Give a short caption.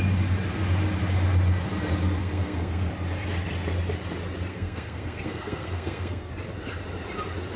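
Amtrak passenger train passing at speed.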